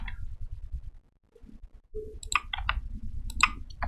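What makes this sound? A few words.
computer keyboard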